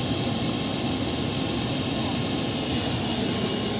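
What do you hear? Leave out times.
Jet turbine noise: a steady high-pitched whine over a loud, even hiss and low rumble, unchanging throughout.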